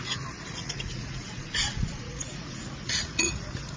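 Cutlery and dishes clinking lightly as food is served at a table: a few short, sharp clinks, one about two seconds in and two more a little after three seconds.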